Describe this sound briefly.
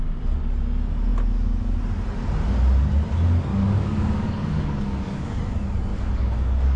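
Refuse truck engine running while driving, heard from inside the cab.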